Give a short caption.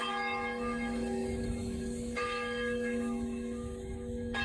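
A single church tower bell rung by hand, each stroke ringing on into the next.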